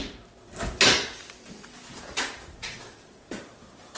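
Knocks and scrapes on a door or its surround: two loud, sharp ones in the first second or so, then several fainter ones.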